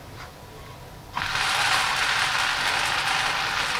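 Kefir crepe batter sizzling as it is ladled into a hot, ungreased non-stick frying pan: a steady hiss that starts suddenly about one and a half seconds in, after near silence.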